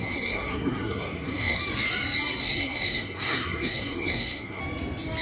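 A flock of sun conures (sun parakeets) giving repeated short, high-pitched screeches, about four half a second in quick runs, stronger from about one and a half seconds in.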